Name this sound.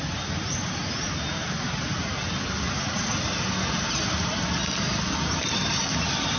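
ambient noise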